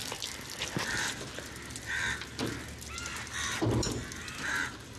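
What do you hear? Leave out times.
Crows cawing repeatedly.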